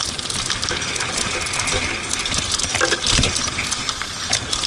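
Mountain bike rolling fast down a loose dirt and gravel trail: tyres crunching over stones and the bike rattling over bumps, with many small clicks. A heavier knock comes about three seconds in and another near the end.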